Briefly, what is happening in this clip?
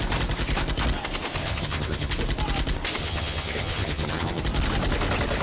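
Sustained automatic rifle fire.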